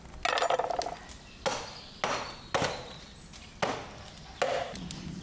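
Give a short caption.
Knife cutting and chopping through lamb ribs on a wooden chopping board.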